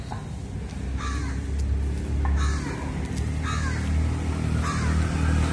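Crows cawing repeatedly, with a short falling caw about once a second. Near the end a motor scooter's engine hum grows louder as it passes.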